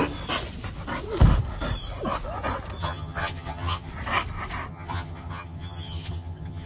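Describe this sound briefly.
A dog panting quickly.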